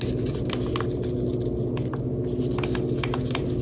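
Miniature schnauzers eating from their food bowls: quiet, irregular clicks and crunches of chewing and of bowls being nosed, over a steady low hum.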